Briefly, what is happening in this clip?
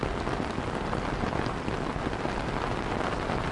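Steady light rain falling on a clear plastic umbrella, a dense, even patter of drops.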